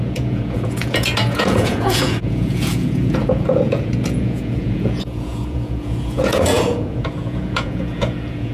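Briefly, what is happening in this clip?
Steel wrench clinking and clicking against the bolts and backing plate of a Model A front brake wheel cylinder as the bolts are loosened.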